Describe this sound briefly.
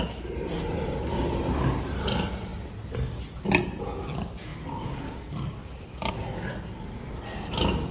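Pigs grunting in short irregular calls, with a few sharp knocks among them.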